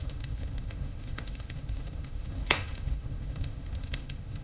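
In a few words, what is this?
fireplace fire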